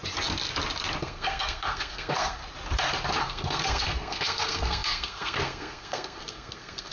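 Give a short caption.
A cat jumping against a door, with knocks and thumps as it strikes the door and claws scraping on it, repeated many times.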